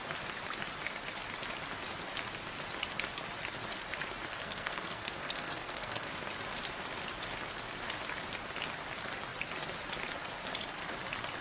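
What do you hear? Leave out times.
Steady rain falling.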